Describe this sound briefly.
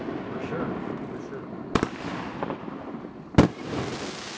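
Aerial fireworks going off.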